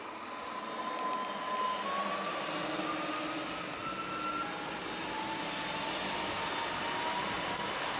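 Pesa Elf 2 (36WEa) electric multiple unit pulling away, its electric traction whine rising in pitch in several steps as it gathers speed, over a rushing noise from the moving train that grows louder about half a second in.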